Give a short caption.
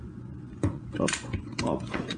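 Hard plastic parts of an action-figure combiner clicking and knocking as they are handled and pushed together: a scatter of short sharp clicks.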